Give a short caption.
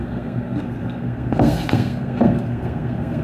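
Cutlery knocking against a food container while eating.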